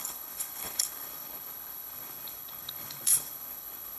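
Thin metal strip being pulled and flexed against the end of an 18650 lithium cell, with a few small clicks, then one sharp snap a little over three seconds in as the capacitor-discharge spot weld tears loose: the joint is too weak to hold.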